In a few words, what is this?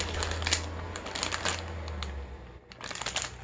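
plastic wrapper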